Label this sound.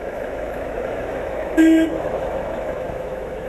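vehicle horn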